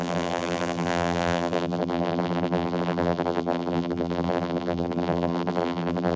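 Shallow river water rushing over rocks: a steady rush, a little louder from about two seconds in.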